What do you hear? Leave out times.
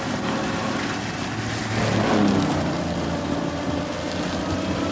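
Tractor engine running under load, driving a Seppi Miniforst flail shredder whose rotor chops and crushes palm fronds and branches.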